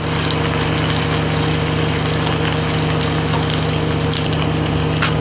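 An engine running steadily at a constant pitch, with a few faint clicks over it.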